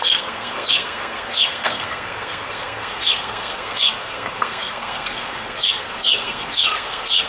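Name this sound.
bird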